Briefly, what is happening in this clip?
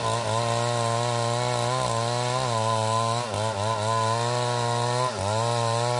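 Stihl MS 382 two-stroke chainsaw cutting through a tree trunk.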